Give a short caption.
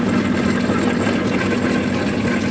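Mustard oil expeller machine running with a steady, even drone.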